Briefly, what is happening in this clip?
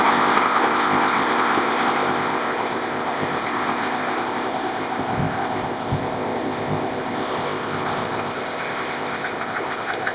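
Steady rushing noise of wind and sea, even throughout, with a few faint ticks.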